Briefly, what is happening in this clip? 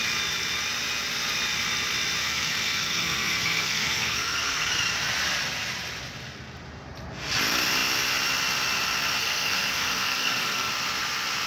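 A 2 kg rotary hammer drilling continuously into a concrete floor, its motor whining steadily over the hammering.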